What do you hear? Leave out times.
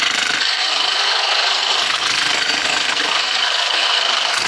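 Handheld jackhammer chipping into rock at a mine tunnel face, running continuously with a loud, dense hammering rattle.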